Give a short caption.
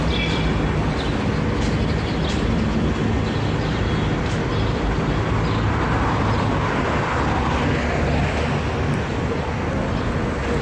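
City street ambience: a steady low traffic rumble.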